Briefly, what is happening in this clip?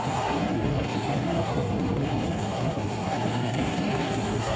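Airliner engines running loud and steady as the aircraft passes close, with a high whine over a dense roar.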